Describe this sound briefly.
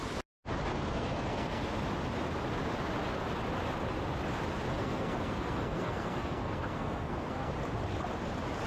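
Ocean surf in the shallows: waves breaking and water washing and swirling, a steady rushing noise with some wind buffeting the microphone.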